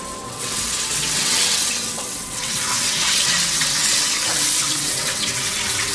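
Racks of lamb sizzling as they sear in hot oil in a skillet. A kitchen tap runs into a stainless steel sink from about half a second in, adding a louder hiss.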